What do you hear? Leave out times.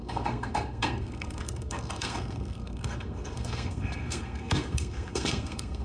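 Handling noises of unpacking a pit bike from its shipping crate: scattered clicks, snips and plastic crinkling as zip ties are cut and plastic bags and wrapping are handled.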